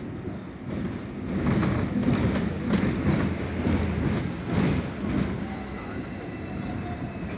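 A street tram running along its rails: a steady rumble with rattling and clattering from the wheels and car body. It grows louder about one and a half seconds in and eases off past the middle.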